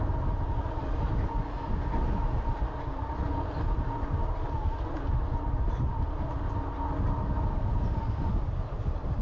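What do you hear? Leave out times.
Wind buffeting the microphone of a moving bicycle: a loud, uneven low rumble.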